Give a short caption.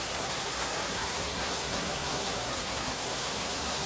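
Brown stormwater floodwater pouring over a concrete drain step and churning below: a steady rushing of water.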